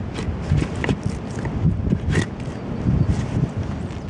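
A French-pattern draw knife shaving a seasoned birch mallet handle, a string of short, uneven cutting strokes as the handle is smoothed and lumps are taken off.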